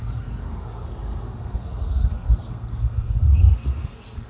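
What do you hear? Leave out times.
Outdoor ambience of small birds chirping and trilling again and again, over a steady low hum.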